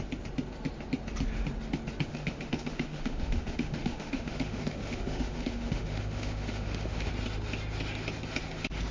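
Flour being sifted by hand through a round sieve over a plastic basin: a quick, uneven patter of small taps and rustles as the sieve is shaken.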